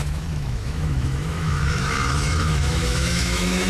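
Drag-racing lawnmower engine running near idle, its pitch wavering, then rising a little and growing louder toward the end.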